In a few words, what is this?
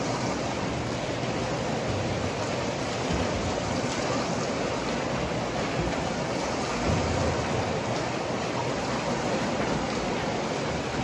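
swimming splashes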